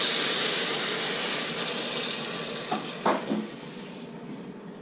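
Water poured into a hot pressure-cooker pot of sautéed onions, garlic and plantain, hissing and sizzling loudly as it hits the hot oil, the hiss dying away over about four seconds.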